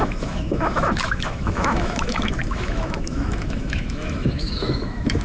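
A kayak paddle working the water beside the boat: light splashes with scattered clicks and knocks. A short high bird call comes near the end.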